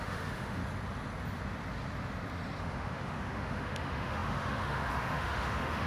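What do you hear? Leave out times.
City road traffic.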